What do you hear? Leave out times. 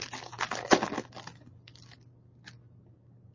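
Foil wrapper of a baseball card pack being torn open and crinkled by hand, in three spells of crackling with a few light clicks between them.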